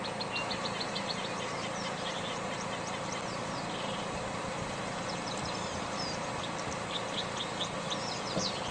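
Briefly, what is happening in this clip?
Bush ambience: small birds chirping in quick runs of short high notes over a steady background hiss.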